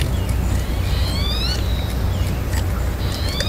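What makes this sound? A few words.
animal call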